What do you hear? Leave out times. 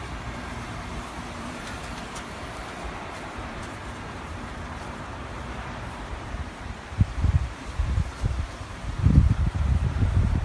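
Steady faint outdoor hiss.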